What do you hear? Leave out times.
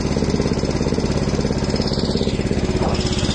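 Honda GX160 single-cylinder four-stroke engine running on hydrogen gas. It runs steadily.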